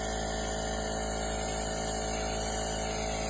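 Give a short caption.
Laser cleaner stripping a cast iron skillet: a steady high hiss over a machine hum with several fixed tones.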